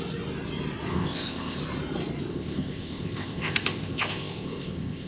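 A steady low rumble of open-air background noise, with a few faint, short bird chirps and several light clicks about three and a half seconds in.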